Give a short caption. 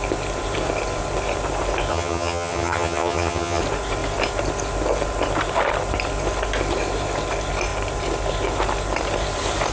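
Close-up chewing of grilled sausage with the mouth closed: soft wet smacks and small clicks at an irregular pace, over a faint steady hum.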